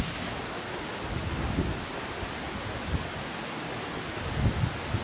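Waterfall rushing: a steady, dense hiss of water falling over rock into a plunge pool, with a few brief low thumps, the strongest about four seconds in.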